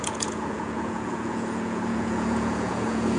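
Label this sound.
vehicle engine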